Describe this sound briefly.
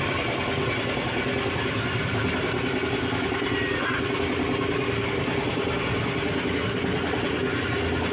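A loud, steady mechanical rumble with a dense rattling texture throughout.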